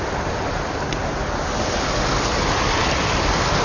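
Creek water pouring over a low concrete weir into the pool below: a steady, even rush of falling water.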